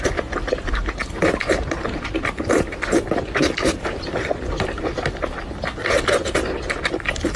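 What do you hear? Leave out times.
A person eating saucy squid and razor clams: chewing, sucking and lip-smacking, heard as many short, irregular clicks and smacks.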